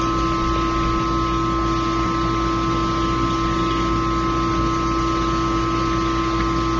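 Steady machine hum with a few constant pitched tones, one low and a cluster higher up, over an even hiss.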